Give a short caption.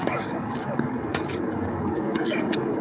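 Tennis balls struck by rackets in a doubles rally.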